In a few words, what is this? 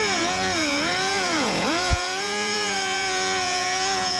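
air tool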